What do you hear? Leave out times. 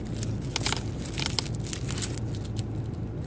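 A plastic food wrapper being handled and torn open, crinkling and crackling in many short irregular snaps, with a steady low hum underneath.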